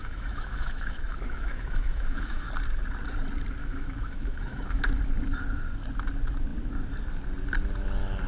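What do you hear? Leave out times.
Water splashing and rushing along a fishing kayak's hull as it moves, with paddle strokes and a constant low wind rumble on the camera microphone.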